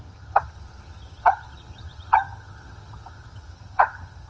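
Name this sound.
turkey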